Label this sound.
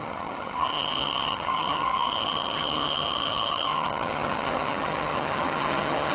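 steam locomotive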